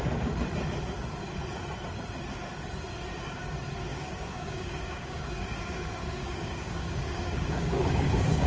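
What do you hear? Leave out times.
Loaded coal train's hopper wagons rolling past at close range: a steady rumble and rattle of steel wheels on rail.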